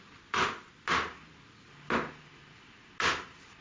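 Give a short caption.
Rusty steel vise parts being set down one by one on a wooden workbench.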